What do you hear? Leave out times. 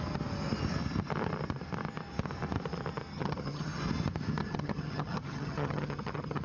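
Fireworks display: aerial shells bursting one on top of another in a continuous barrage of booms and dense crackling.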